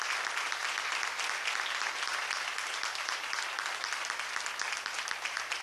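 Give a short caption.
Audience applauding: a dense, steady stream of hand claps, with some individual claps louder than the rest.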